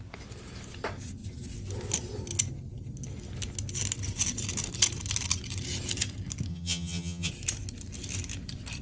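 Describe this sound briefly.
Handling noise of thin stainless steel cable being threaded through 3D-printed plastic arm parts: scattered small clicks, taps and scrapes of plastic and wire.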